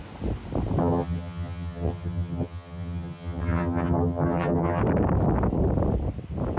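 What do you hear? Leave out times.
Gusty wind buffeting the microphone, rising and falling in rough, irregular blasts.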